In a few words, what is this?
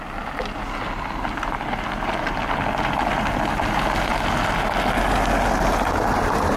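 car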